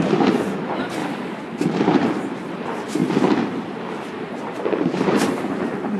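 Fireworks going off in a dense barrage: a constant rumble of booms with sharp pops and cracks scattered throughout.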